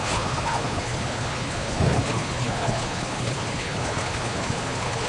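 Steady splashing of thin water streams pouring from a spray pipe into a live shellfish tank of clams and mussels, with a brief low thump about two seconds in.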